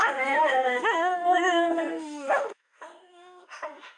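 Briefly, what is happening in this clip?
Border collie vocalizing.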